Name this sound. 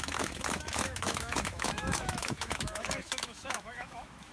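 speech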